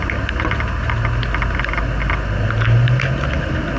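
Scattered light clicks and taps from hands handling a clear bowl of slime and the dye, with a sharper click about half a second in and another a little past three seconds, over a faint steady low background hum.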